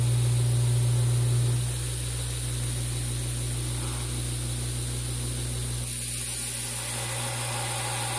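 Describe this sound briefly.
Wilmont LB1000 2x72 belt grinder running with a steady motor hum while a steel knife blade is ground against the abrasive belt. The grinding hiss swells and fades over several passes, and throws sparks.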